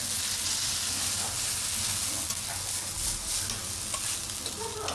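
Fried rice sizzling on a hot steel teppan griddle while a metal spatula and fork scrape and chop through it, with a couple of sharp clicks of metal on the plate.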